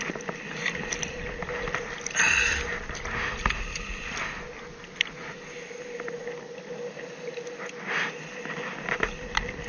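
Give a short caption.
Sea water lapping and sloshing around a small fishing craft, with wind on the microphone and scattered clicks of fishing gear being handled.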